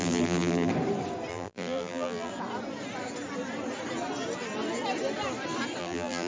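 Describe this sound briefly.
Fireworks going off at ground level.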